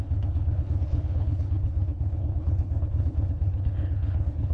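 Harley-Davidson Dyna's V-twin engine running steadily while riding, a low, even beat of firing pulses.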